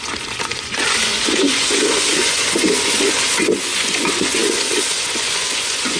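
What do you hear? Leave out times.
Ginger-garlic paste and onions sizzling in hot mustard oil in an aluminium pot.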